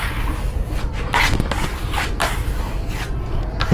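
Flexible plastic spatula scraping decorative wall plaster onto a wall in short single strokes, several in a row, the loudest about a third of the way in.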